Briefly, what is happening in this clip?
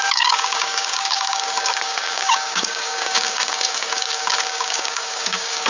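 Thin plastic window-tint film being handled and lifted off a headlight lens, crinkling and crackling in a run of irregular sharp clicks and rustles.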